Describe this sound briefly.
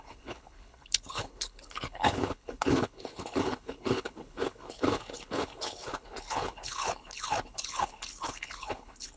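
A person crunching and chewing hard ice cubes close to the microphone: dense, rapid cracking bites, with a few short pauses between mouthfuls.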